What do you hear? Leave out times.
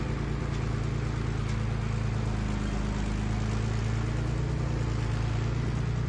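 Bulldozer's diesel engine working under load, its low drone rising and falling in pitch as the throttle changes.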